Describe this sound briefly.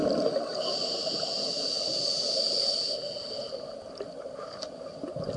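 Scuba diver breathing through a regulator underwater.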